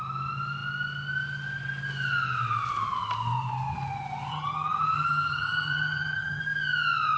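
Siren wailing, its pitch rising and falling slowly, about one full cycle every five seconds, over a low steady hum.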